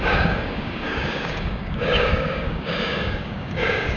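A climber breathing hard in steady, audible breaths, about one a second, five in all.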